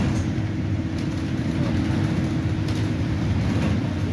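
Inside an Alexander Dennis Enviro200 single-deck bus on the move: the diesel engine and drivetrain run steadily with a low rumble and a constant hum, with a few light rattles from the saloon. The uploader finds this bus sounds quite restricted.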